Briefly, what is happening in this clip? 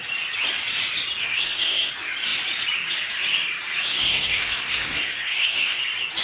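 A flock of budgerigars chattering together: a dense, unbroken warbling with many short, sharp chirps and squawks mixed in.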